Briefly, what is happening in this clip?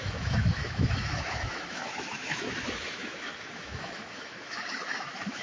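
Water splashing and trickling in small, uneven surges, with a few short low rumbles.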